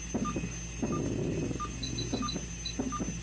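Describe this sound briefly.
Ultrasonic dental scaler running on a dog's teeth.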